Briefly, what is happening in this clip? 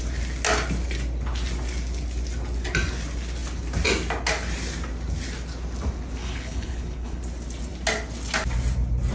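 A clear plastic trowel spreading silk plaster on a wall.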